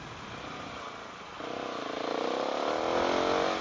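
Husqvarna 701's single-cylinder engine with a Remus aftermarket exhaust accelerating, heard muffled. Starting about one and a half seconds in, the engine note climbs in pitch and gets louder, then drops away just before the end.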